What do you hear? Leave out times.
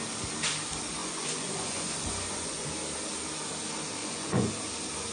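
Dudley Elite low-level cistern refilling after a flush.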